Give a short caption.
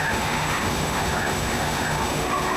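Many short, faint bird calls, overlapping and scattered throughout, over a steady low background rumble.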